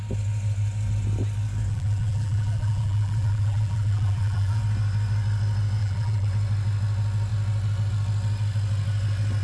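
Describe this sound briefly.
2017 Dodge Challenger SRT Hellcat's supercharged 6.2-litre V8 idling, a steady, even low hum.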